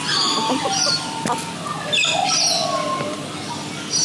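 Birds chirping and singing, faint, in short calls and gliding notes, with a single sharp click about one and a half seconds in.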